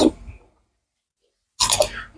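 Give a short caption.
Close-miked mouth sounds of eating rice and curry by hand.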